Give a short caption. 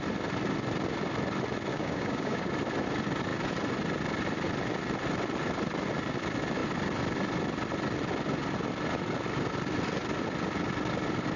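BSA 441 single-cylinder four-stroke motorcycle engine running steadily while under way, mixed with a steady rush of wind and road noise.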